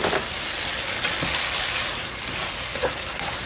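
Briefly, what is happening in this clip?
Loofah, chicken and black fungus sizzling in a nonstick frying pan as a cornstarch, soy sauce and chicken powder slurry is poured in, over a steady hiss. The spatula clicks and scrapes against the pan several times while stirring.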